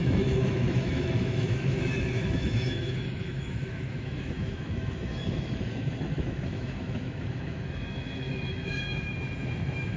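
Freight train rolling past with a steady low rumble from the locomotives and cars, and faint high wheel squeal that comes and goes, strongest near the end.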